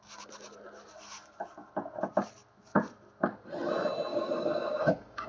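A small pen-style electric screwdriver drives a servo mounting screw into the model's tail. Scraping and several sharp clicks come first as the screw and bit are seated, then the motor runs steadily for just over a second near the end.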